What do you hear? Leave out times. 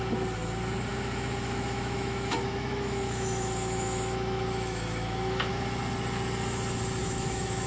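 Case 60XT skid steer's diesel engine running steadily while powering a Bradco 408 backhoe attachment through its auxiliary hydraulics, the engine note dipping slightly now and then under load.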